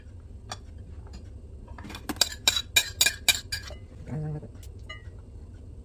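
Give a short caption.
Metal spoon clinking against ceramic dishes while chopped raw fish and onion are stirred and scooped.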